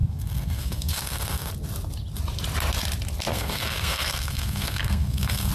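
Crinkly rustling and crackling of purple cabbage leaves being handled and pulled during harvesting, in irregular spells, with a few sharper snaps about three seconds in.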